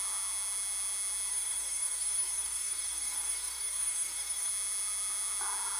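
Steady electrical hum and hiss with a faint high whine, unchanging throughout.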